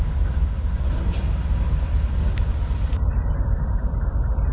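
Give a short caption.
GE SF30C diesel-electric locomotive running with a steady low engine rumble as it pulls a train of empty wagons slowly toward and up to the listener.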